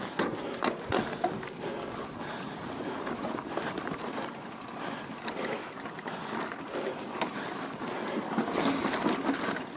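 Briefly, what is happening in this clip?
Steady rushing noise of movement and wind on a chest-mounted action camera's microphone.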